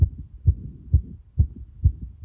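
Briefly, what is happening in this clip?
Fast heartbeat recorded over the cardiac apex: a steady, regular run of dull, low thumps following one another quickly.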